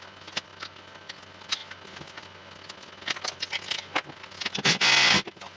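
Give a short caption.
Hand-work noise from taking small metal covers off a car's dashboard crash bar: irregular clicks, clatter and scraping of metal parts and tools.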